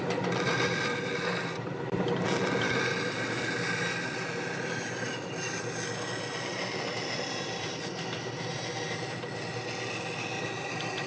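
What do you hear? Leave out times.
Bandsaw running and cutting through a thick wooden board along a curved line, the blade's cutting hiss over the steady hum of the machine, easing briefly a few times as the feed pauses.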